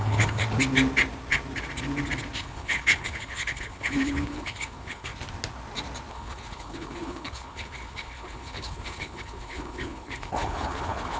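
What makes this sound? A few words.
fountain pen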